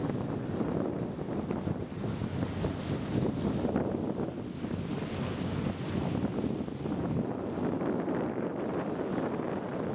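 Wind buffeting the microphone on the deck of a moving boat, over the rush of water along the hull. The noise is loud and steady and drops off sharply near the end.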